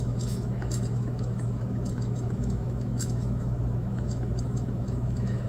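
Pen writing on planner paper: faint scratching strokes with small scattered ticks, over a low steady hum.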